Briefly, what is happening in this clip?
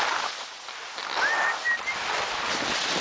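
Wind rushing over a handheld camera's microphone and skis hissing and scraping over the snow on a fast downhill run, in swells.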